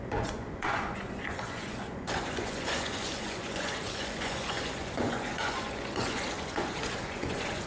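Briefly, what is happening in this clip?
Metal spoon stirring and scraping a thick tomato, ginger and green chilli masala paste frying in oil in a stainless steel pan: a steady low sizzle with irregular sharp clinks of the spoon against the pan. The paste is being fried down until the oil separates.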